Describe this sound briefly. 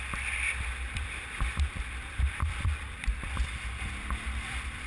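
BMW F800GS parallel-twin motorcycle running off-road, heard through heavy wind buffeting on a helmet-mounted camera. Repeated sharp knocks come from the bike jolting over the rough gravel track, and the engine note rises and falls a few times as the rider works the throttle.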